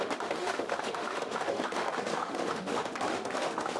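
Audience applauding: a dense, steady patter of many hands clapping that begins at once and carries on through.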